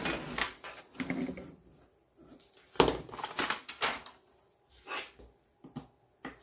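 Irregular workbench handling sounds: an aluminium printer bed shifted on a cutting mat and a utility knife scraping as it trims excess adhesive magnet sheet off the bed's edge, with a sharp knock about three seconds in.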